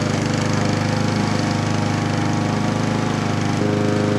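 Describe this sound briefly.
Troy-Bilt TB160 push mower's 160cc Honda GCV160 single-cylinder engine running steadily while being pushed through tall grass.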